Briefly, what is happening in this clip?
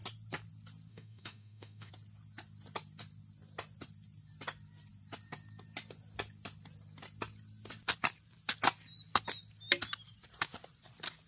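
Hand hoes chopping into grassy soil.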